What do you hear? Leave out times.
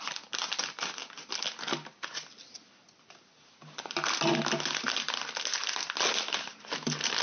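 A crinkly plastic blind-bag packet rustling and crinkling as it is cut with scissors and pulled open, in irregular spells with short pauses.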